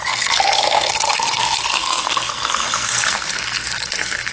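Water poured from a cup into a glass bowl of instant coffee and sugar: a steady splashing pour whose pitch rises slowly as the bowl fills, tapering off near the end.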